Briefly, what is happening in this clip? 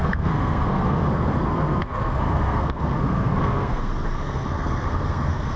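Paramotor trike's engine and propeller running in flight, with wind noise on the microphone.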